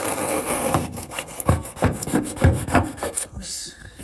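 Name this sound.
paint scraper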